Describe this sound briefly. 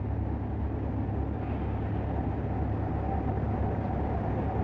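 A steady, loud low rumble with no clear rhythm or changes in pitch, a soundtrack drone or rumbling effect.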